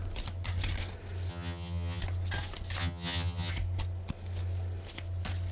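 A tarot deck being shuffled and handled by hand off camera: irregular soft card clicks and slaps. A steady low hum runs underneath.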